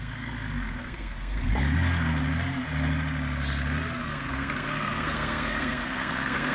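BMW 325e 2.7-litre straight-six engine in a homemade tractor running steadily, with a sharp knock and a quick rev up about one and a half seconds in, then settling back to an even run.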